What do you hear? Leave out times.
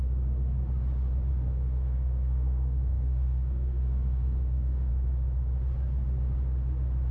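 Steady low drone of a harbour ferry's engines, heard on board while underway, over an even hiss of wind and water.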